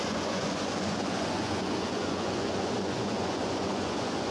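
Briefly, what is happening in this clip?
Steady, even rush of falling water from the small La Bocaina waterfall and its rocky mountain stream.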